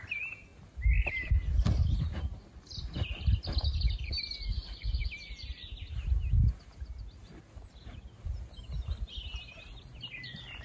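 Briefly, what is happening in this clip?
Songbirds chirping and trilling in several bursts, over low thumps and rustling from someone walking across grass and moving a rucksack.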